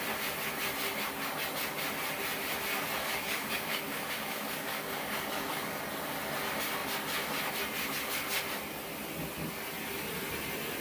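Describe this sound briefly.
Electric dog clippers with a #5 blade running with a steady hum. A fine rasp rises and falls as the blade passes through the coat, easing off briefly between passes several times.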